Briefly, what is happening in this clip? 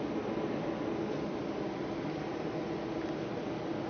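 Steady hum with a fixed pitch inside the passenger cabin of a moving AKSM-84300M (BKM 84300M) tram, from its electrical drive and ventilation equipment.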